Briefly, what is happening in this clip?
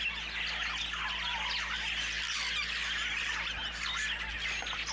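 Dense chorus of many birds chirping and squawking without pause, the calls overlapping into a steady chatter.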